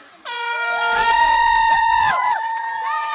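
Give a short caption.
Spectators shouting and cheering.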